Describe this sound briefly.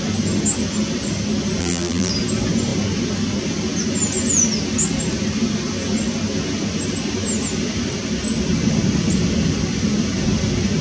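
Steady hiss of thunderstorm rain on foliage.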